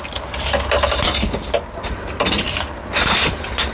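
Retractable tape measure being pulled out and run along a shower floor, the tape rattling and clicking in several short bursts, loudest about a second in and again near the end.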